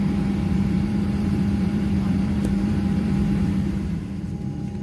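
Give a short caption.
Steady cabin hum inside a Boeing 737 MAX 9 at the gate before taxi.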